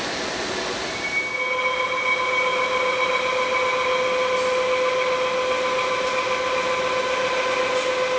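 CNC milling machine's tapered end mill cutting along a metal compressor impeller blade: a steady high whine sets in about a second in and holds, over continuous machine noise.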